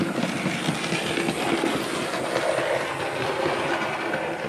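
Model train running on the layout's track close to the microphone: a steady rattle of wheels clicking over the rails, which dies away right at the end.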